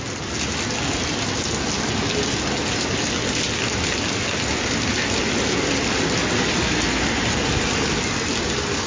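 Steady rain falling on a wet street, with road traffic moving through it.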